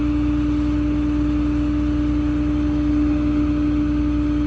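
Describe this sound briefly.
Flatbed tow truck's engine idling steadily, with a constant hum.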